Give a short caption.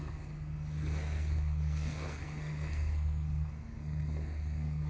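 Wind rumbling on the microphone.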